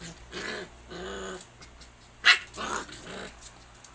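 Two dogs play-fighting, giving short growls and whines. About two and a half seconds in there is one sharp, loud yip, the loudest sound.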